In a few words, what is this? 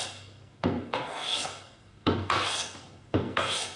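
hand plane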